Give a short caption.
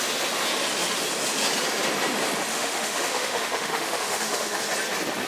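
Empty centerbeam flatcars of a freight train rolling past close by.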